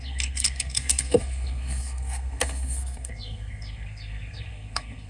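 Birds calling: quick, sharp chips through the first half, then a run of four falling whistled notes about three seconds in, over a low steady rumble.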